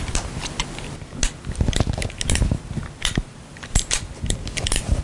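About ten sharp metallic clicks at irregular intervals as a Remington 1875 replica pellet revolver is handled, its single-action hammer and cylinder mechanism clicking.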